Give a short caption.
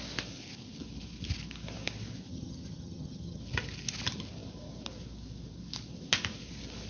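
Hands gathering and twisting long, thick hair into a bun, picked up close by a wrist-worn microphone: a soft, steady rustle of hair with irregular crisp crackles and clicks.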